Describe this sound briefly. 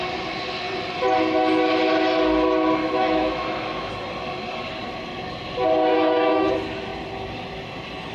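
Freight train's diesel locomotive air horn sounding a chord in four blasts: three long ones.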